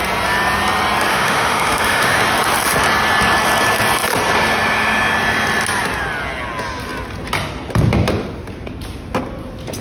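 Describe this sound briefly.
Scattered clicks and knocks of a blade and hands working on a plastic panel.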